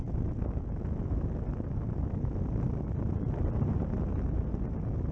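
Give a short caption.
Ultralight aircraft's two-cylinder opposed engine running steadily close up, with its propeller turning as the plane taxis on skis.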